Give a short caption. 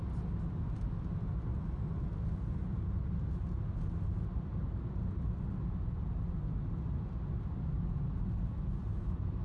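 Steady low rumble of a car cruising on a highway, heard from inside the cabin: road and tyre noise with engine hum.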